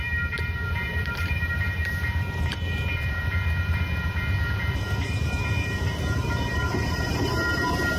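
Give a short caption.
Level-crossing warning bells ringing in a fast even rhythm over a steady low rumble.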